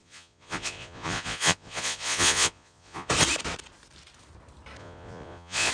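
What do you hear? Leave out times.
Irregular rubbing, scraping and knocking as a cordless drill and a spirit level are handled against a PVC door frame.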